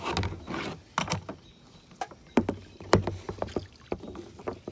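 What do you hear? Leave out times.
Kayak paddling.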